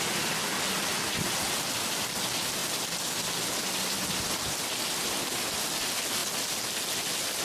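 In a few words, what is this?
rain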